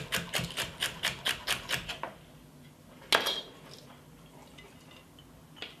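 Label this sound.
knife chopping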